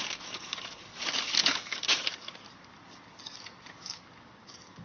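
Crinkling and rustling of takeout food packaging being handled, in irregular bursts that are loudest in the first two seconds and then die down to a few faint rustles.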